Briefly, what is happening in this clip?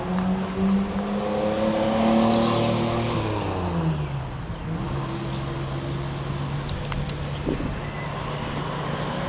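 Small motorbike and scooter engines running and revving, their pitch rising and falling one after another.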